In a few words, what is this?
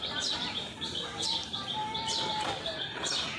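bird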